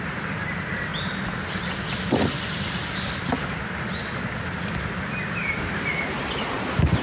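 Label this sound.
forest ambience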